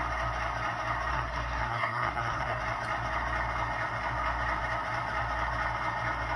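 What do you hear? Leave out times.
ESU LokSound decoder in a Walthers HO-scale EMD SW1 model switcher playing the diesel engine sound through the model's small speaker, running steadily as the locomotive moves slowly.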